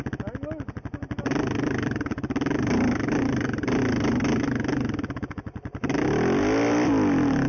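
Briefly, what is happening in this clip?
Honda TRX700XX sport quad's single-cylinder engine revving hard in repeated bursts, its pitch rising and falling with the throttle.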